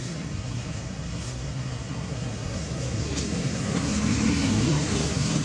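A motor engine running steadily, growing louder over the last few seconds.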